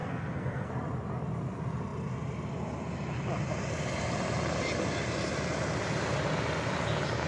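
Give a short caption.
Boeing B-17 Flying Fortress taxiing on its four Wright Cyclone nine-cylinder radial engines, a steady deep drone with a propeller beat.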